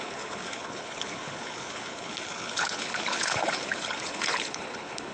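A small hooked perch splashing at the lake surface as it is reeled in on a bobber rig: a few quiet splashes starting about two seconds in, the strongest about three and four seconds in.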